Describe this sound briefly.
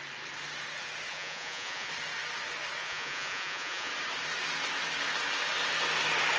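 Lionel O-gauge model train (Chessie EMD SD9 diesel with freight cars) rolling around a toy track loop.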